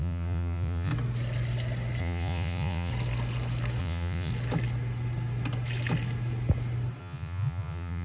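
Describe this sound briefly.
Fountain drink dispenser pouring a drink into a stainless steel tumbler over ice.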